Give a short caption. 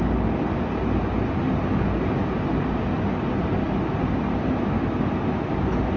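A WMATA Metro Breda rehab railcar running through a tunnel, heard from inside the car: a steady rumble of wheels and running gear.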